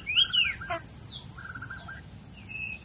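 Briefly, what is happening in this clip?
Forest ambience: birds chirping and calling over a steady high-pitched insect drone.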